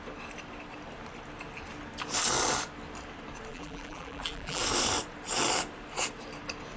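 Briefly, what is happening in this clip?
A person slurping cold noodles in broth from a bowl: a handful of short, noisy slurps.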